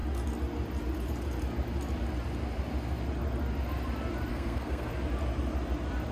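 Amtrak P42 diesel locomotives standing at idle: a steady low rumble with a constant hum.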